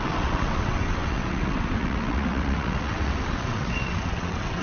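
Street traffic: cars passing on the road, a steady noise with a heavy low rumble. A faint high whine comes in about halfway through.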